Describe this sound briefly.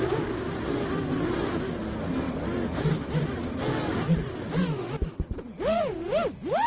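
Mini FPV racing quadcopter's brushless motors (ZMX Fusion 2206-2300kv) whining with throttle.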